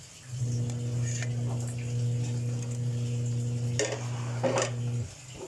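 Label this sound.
pot lid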